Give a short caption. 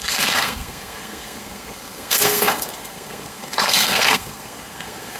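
Spade working soil into a wheelbarrow: four strokes of the blade scraping and digging. Two of them land as sharp clanks with a brief ring.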